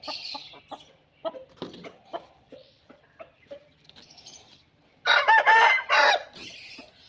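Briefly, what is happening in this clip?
Roosters and hens clucking and calling repeatedly.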